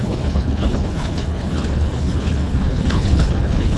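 Wind rumbling steadily on the microphone over water lapping at a small boat, with a few faint ticks.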